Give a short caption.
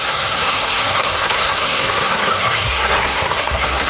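Small battery-powered handheld milk frother running steadily, its spinning wire-coil whisk whipping egg whites into foam in a bowl.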